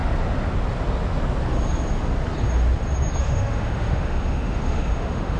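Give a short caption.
Downtown street traffic: a steady rumble and hiss of passing vehicles.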